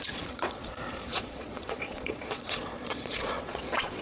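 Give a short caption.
Close-up chewing of crispy pan-fried kimchi pancake (kimchijeon).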